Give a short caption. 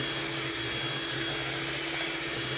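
Electric hand mixer running at one steady speed, its beaters whirring through runny egg-sugar-oil batter in a stainless steel bowl, with a constant motor hum and a thin high whine above it.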